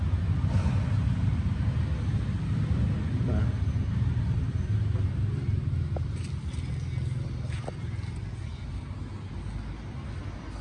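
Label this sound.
engine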